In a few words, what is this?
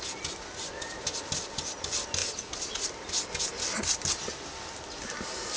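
paper rubbing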